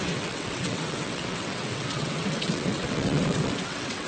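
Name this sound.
thunderstorm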